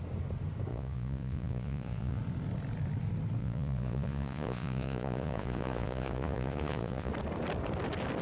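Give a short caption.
Engines of a large pack of BMW motorcycles riding together, heard from on board one of the bikes: a steady low rumble.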